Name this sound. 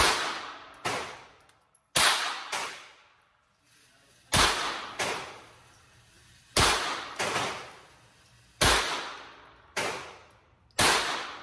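pistol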